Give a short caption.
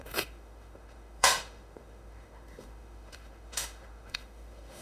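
Close-miked chewing and biting of mutton curry with rice: wet mouth sounds with scattered sharp smacks.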